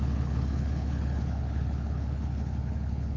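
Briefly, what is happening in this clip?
Truck engine idling, a steady low rumble that holds even throughout.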